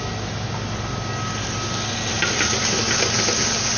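Asparagus and onions sizzling in butter and olive oil in a pan on high heat, the sizzle growing louder partway through, with a few light clicks after the middle.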